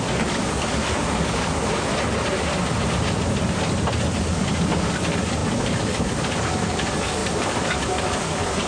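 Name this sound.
steam train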